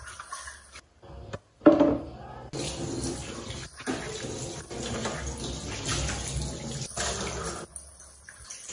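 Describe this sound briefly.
Kitchen faucet running into a stainless steel sink while dishes are rinsed under the stream, the water splashing off a pot and bowl. It cuts out briefly a few times.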